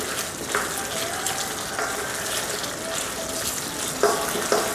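Thick cornstarch-thickened soy and brown sugar sauce bubbling and sizzling in a wok as a wooden spoon stirs the pork through it. The sauce is being reduced and kept moving so it doesn't stick. The spoon scrapes the pan now and then, twice in quick succession a little after four seconds.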